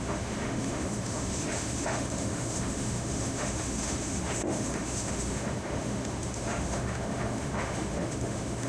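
Soft, quiet handling sounds of cooked chicken being pulled apart and sifted by hand over a metal pan, with scattered faint ticks. One sharp knock about four and a half seconds in stands out as the loudest sound, over a steady low room hum.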